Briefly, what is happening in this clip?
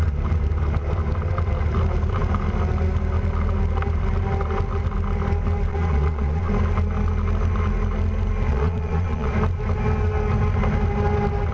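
Quad bike (ATV) engine running under way with a heavy low rumble, its pitch drifting gently up and down as the throttle varies.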